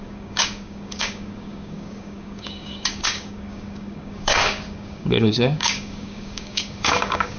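UDL TTI Combat Master manual toy pistol being worked by hand: a series of sharp mechanical clacks and snaps from its slide and action, irregularly spaced, the loudest about halfway through.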